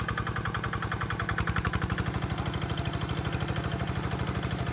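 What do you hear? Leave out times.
Kubota RD65 single-cylinder diesel engine of a two-wheel hand tractor running steadily under load as it works a waterlogged rice paddy.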